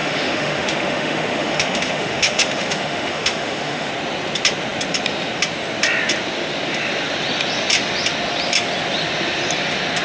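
Steady rushing hum of an Airbus A330-900neo's Rolls-Royce Trent 7000 jet engines at low taxi thrust as the airliner lines up on the runway, with sharp clicks at irregular intervals over it.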